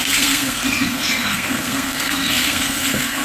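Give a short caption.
Water running from a hose onto a dog being bathed, splashing over its coat and onto a wet concrete floor.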